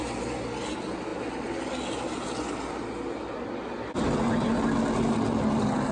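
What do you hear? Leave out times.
A pack of NASCAR Xfinity Series stock cars with V8 engines running at speed around a short oval, a loud continuous engine din.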